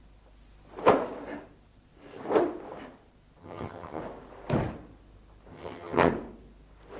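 Sharp snaps of a cotton karate gi and thuds of bare feet on a wooden floor as a karateka strikes and steps through a kata: four sharp sounds about a second and a half apart, the last two with a deeper thud, over a faint hum.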